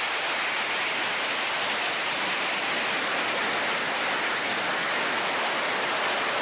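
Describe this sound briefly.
Wind rushing over a helmet-mounted camera's microphone during wingsuit flight: a loud, steady hiss of airflow that does not let up.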